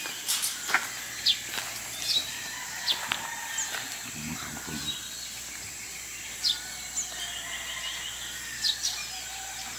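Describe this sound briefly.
Outdoor village ambience: small birds chirping and calling in short, scattered notes.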